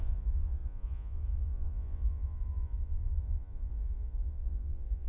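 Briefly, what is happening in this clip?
Train running, heard from inside the carriage: a steady, deep rumble.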